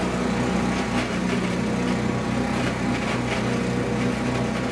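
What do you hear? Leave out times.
13 hp Honda petrol engine of an ISO 4 insulation-blowing machine starting up and running steadily, driving the machine's carding rotor and blower.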